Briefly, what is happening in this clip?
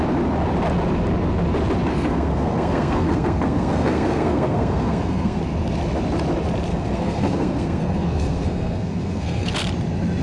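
Kawasaki KLX110 dirt bike's small single-cylinder four-stroke engine running while riding alongside a passing freight train.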